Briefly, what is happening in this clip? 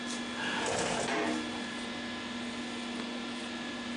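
MIG welder laying short tack welds along a crack in the thin sheet-steel front valance of a 1974 MGB, turned down to a low setting for the thin metal.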